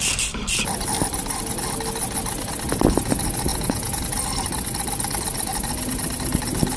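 DIY pen plotter's stepper motors driving the pen carriage along drawer slides and timing belts while it draws, a faint steady machine whine. There are a few sharp clicks about two and a half seconds in.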